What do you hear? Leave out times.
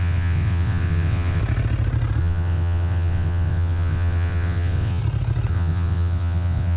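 Suzuki GSF750's inline-four engine idling steadily through an aftermarket muffler, with a strong, even low hum.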